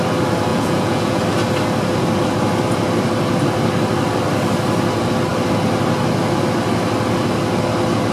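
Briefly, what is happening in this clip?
Steady interior hum of a 2006 Orion VII transit bus with its Cummins ISL diesel idling, mixed with ventilation fan noise and a constant low whine.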